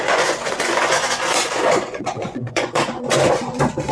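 Funko Pop vinyl figure being taken out of its cardboard box: rustling with a run of sharp clicks and knocks, the loudest about one and a half seconds in and again after three and a half.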